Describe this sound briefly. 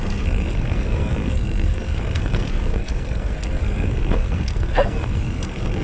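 Mountain bike rolling fast down a dirt forest trail: a steady rumble of wind on the microphone and tyres on dirt, with frequent scattered clicks and rattles from the bike.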